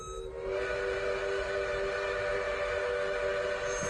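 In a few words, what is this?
steam whistle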